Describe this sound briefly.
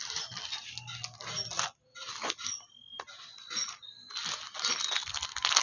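Clear plastic packets crinkling and rustling as they are handled, in several bouts.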